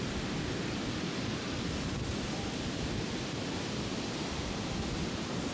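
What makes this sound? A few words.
ocean waves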